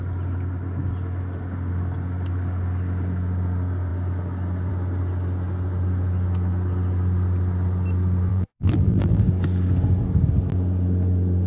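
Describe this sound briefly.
Boat motor running with a steady low hum.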